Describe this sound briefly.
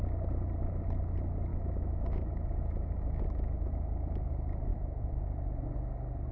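Honda NC750S motorcycle's parallel-twin engine running under way, its low note stepping up and down as speed changes, over heavy wind rumble on the microphone. Scattered short knocks.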